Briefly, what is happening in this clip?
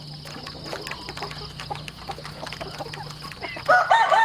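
A flock of chickens feeding from a plastic trough: many quick pecking clicks and scattered short clucks, with one rooster crow.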